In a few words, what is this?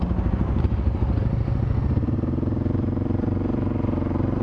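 motorcycle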